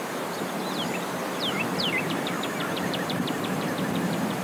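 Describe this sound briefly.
Outdoor ambience with a steady soft hiss and a bird calling.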